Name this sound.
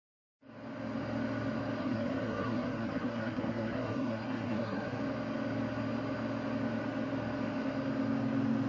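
weaving loom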